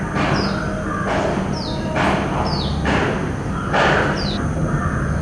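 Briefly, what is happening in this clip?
Birds calling.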